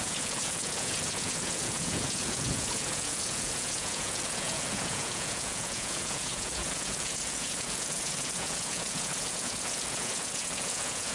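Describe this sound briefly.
Heavy thunderstorm rain with dime-size hail falling, a steady hiss throughout.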